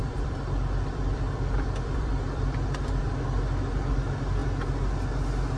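Steady low hum inside the cabin of an idling 2021 Dodge Journey SXT, with a few faint clicks of the climate-control buttons being pressed.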